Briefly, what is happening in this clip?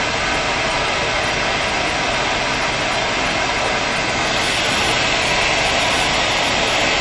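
Two handheld gas torches burning with a steady hiss while steel held in locking pliers is heated in their flames.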